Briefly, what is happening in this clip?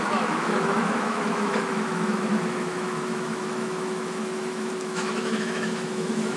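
A steady electrical hum with a low buzz underneath.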